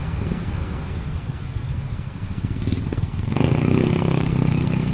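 Road traffic running steadily, with a motor vehicle's engine passing close and louder for a second or two about three seconds in.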